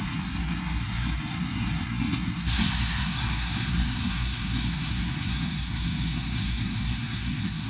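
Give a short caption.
Diesel passenger railcar set pulling out of a station: a steady low engine drone that grows louder as the train moves off.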